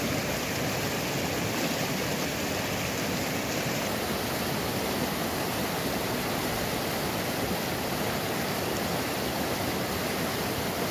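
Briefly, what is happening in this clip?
Fast mountain stream rushing over rocks in shallow rapids: a steady, even rush of water.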